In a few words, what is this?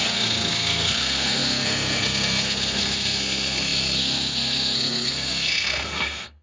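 cordless drill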